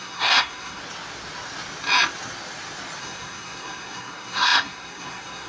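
Tarantula hissing: three short, raspy hisses, each about a quarter second long and spaced roughly two seconds apart.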